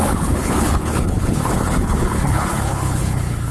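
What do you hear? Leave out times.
Bajaj motorcycle engine revving and pulling away, its pitch rising and falling.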